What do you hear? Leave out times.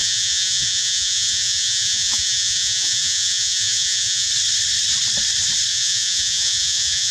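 A steady, high chorus of insects that does not change, with a few faint soft ticks and rustles beneath it.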